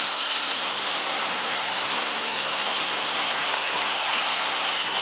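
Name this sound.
model train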